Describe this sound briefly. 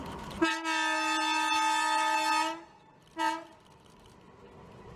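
Locomotive hauling a train of wagons approaching and running past close by.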